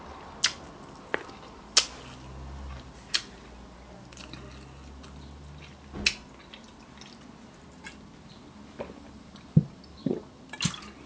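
A person chewing a mouthful of Beyond Burger with mouth noises, a few sharp wet smacks and clicks spread over the first half. Near the end come several short gulps as water is drunk from a plastic bottle.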